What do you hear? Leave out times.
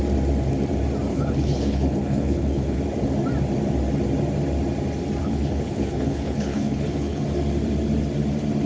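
Saab 340B+ turboprop engines and propellers droning steadily, heard inside the cabin during the landing roll on a wet runway, a stack of even low hums.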